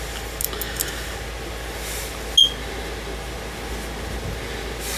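A makeup sponge dabbing foundation on the cheek, barely audible over quiet room tone, with a few faint clicks in the first second. A single short, high-pitched beep sounds about two and a half seconds in.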